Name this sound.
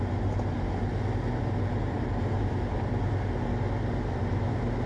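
truck engine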